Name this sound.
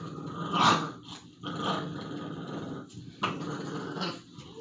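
dog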